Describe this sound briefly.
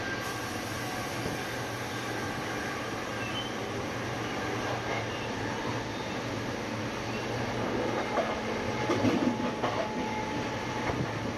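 Siemens Charger locomotive's Cummins QSK95 V16 diesel running with a steady low drone.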